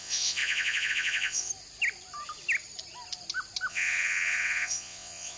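Birds chirping, with two fast, even trills of about twenty notes a second, one about half a second in and one about four seconds in, and short scattered chirps between them, over a steady high hiss.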